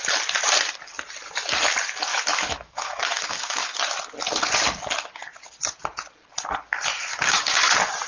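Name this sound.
plastic bag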